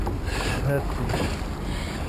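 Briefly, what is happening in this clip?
Oars of a wooden rowing boat pulling against a strong river current.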